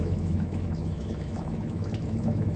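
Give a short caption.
Thick chicken curry simmering in a pan on a gas stove: small wet pops and bubbling as it is stirred with a spatula, over a steady low hum.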